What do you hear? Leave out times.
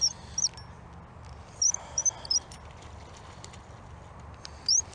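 Spinning reel squeaking as its handle is cranked to reel in a hooked fish: short, high squeaks come in quick runs of several at a time, with pauses between the runs.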